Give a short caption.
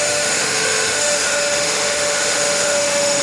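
Angle grinder with a RECA diaflex RONDO diamond cutting disc cutting a curve into a tile: a steady grinding hiss over the motor's whine, its pitch wandering slightly as the disc is tilted and loaded.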